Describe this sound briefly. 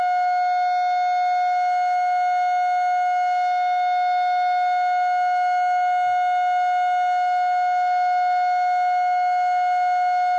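Darley Model 2 tornado siren sounding loud and steady, holding one unchanging high tone with no rise or fall. This is the steady alert signal of a tornado warning siren test.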